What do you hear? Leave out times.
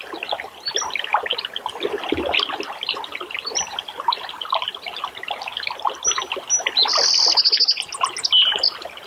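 River water flowing and burbling around a wading angler, with birds chirping on and off.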